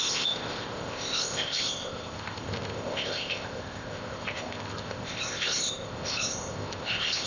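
Small aviary birds chirping in short bursts of high twittering, about six times, over a faint steady background hiss.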